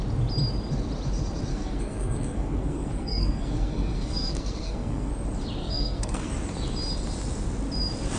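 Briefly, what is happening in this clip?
Steady low outdoor background rumble.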